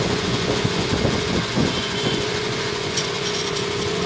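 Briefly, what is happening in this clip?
Motorcycles and scooters running along a street in a group ride, a steady engine drone throughout.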